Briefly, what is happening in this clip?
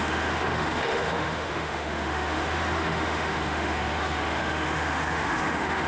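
Komatsu PC120 hydraulic excavator's diesel engine running steadily under digging load.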